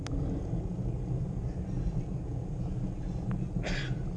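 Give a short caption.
Steady low rumble and vibration of a bicycle riding over cobblestones, picked up through a bike-mounted action camera.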